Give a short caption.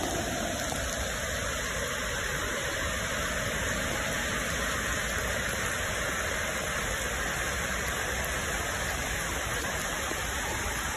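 Steady rain falling on a puddled tarmac path and wet grass.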